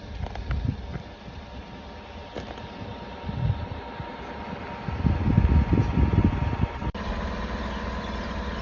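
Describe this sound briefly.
Wind rumbling over the microphone in irregular gusts.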